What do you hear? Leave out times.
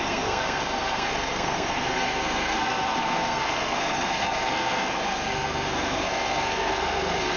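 U.S. Coast Guard HH-65 Dolphin helicopter hovering close by: loud, steady rotor and twin-turbine noise with a steady whine over it.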